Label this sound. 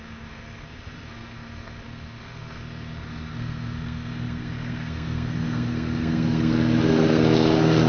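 propeller airplane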